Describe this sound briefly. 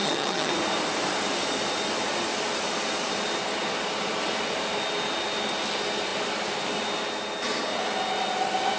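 Steady hum and whine of a five-axis gantry CNC router running.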